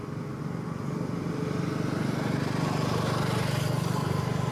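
A motor vehicle passing by: a low engine hum with a rushing noise that builds to its loudest about three and a half seconds in, then fades.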